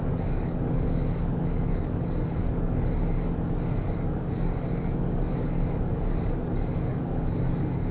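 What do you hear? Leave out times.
Car cabin noise while driving at a steady speed: a low engine and tyre rumble.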